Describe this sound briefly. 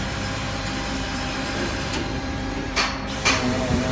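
Truck-mounted knuckle-boom loader crane running, its engine and hydraulic pump giving a steady hum.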